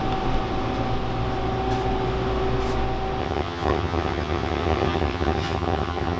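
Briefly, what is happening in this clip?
Steady shop hum with two steady tones.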